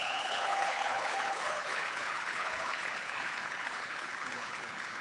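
Audience applauding, starting at once and slowly dying away, with one voice cheering briefly near the start.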